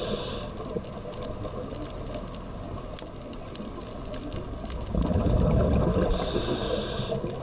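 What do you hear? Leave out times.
A scuba diver breathing through a regulator underwater: a rumble of exhaled bubbles.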